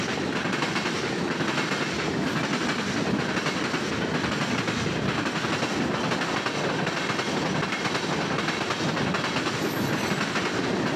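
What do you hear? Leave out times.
Mixed freight train of hopper, flat and tank cars passing close by: a steady loud rumble and rattle of steel wheels on the rails, with a regular clickety-clack of wheels over rail joints.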